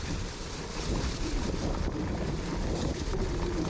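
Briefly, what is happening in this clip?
Wind buffeting the action camera's microphone over the rumble of a mountain bike riding a dirt trail, with scattered rattles and knocks from the bike.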